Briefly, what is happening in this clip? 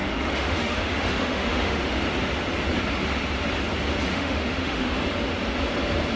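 Freight train of hopper wagons rolling past at steady speed: a loud, even noise of steel wheels running on the rails.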